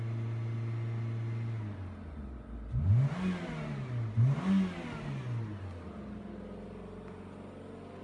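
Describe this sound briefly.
Renault Laguna II engine being revved with the car standing: two quick blips.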